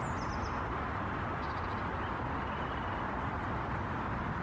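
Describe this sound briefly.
Short, high-pitched calls of small songbirds, many times and scattered throughout, some in quick series, over a steady low background rumble.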